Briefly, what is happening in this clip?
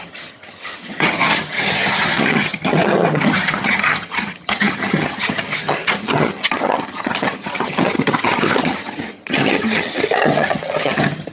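Cardboard box being cut open with scissors and its flaps pulled open.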